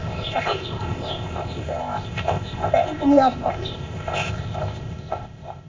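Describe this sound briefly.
Domestic chickens clucking, with short high bird chirps throughout.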